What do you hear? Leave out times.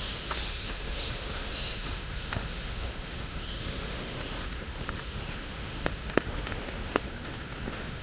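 Bushland ambience.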